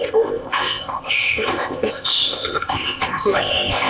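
Badminton rally on an indoor court: several sharp racket strikes on the shuttlecock, mixed with short high squeaks of court shoes on the floor.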